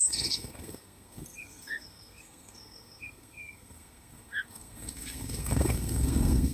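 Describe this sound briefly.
Small songbirds calling: scattered faint, short high chirps throughout.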